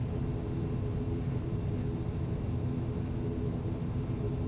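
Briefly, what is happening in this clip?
ATR 72-500's Pratt & Whitney PW127 turboprop engines and propellers running at low power as the aircraft taxis, heard inside the cabin: a steady low rumble with a hum of several steady tones.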